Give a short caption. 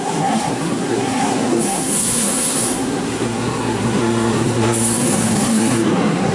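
Keihan electric trains at a station platform: a steady hum of train equipment.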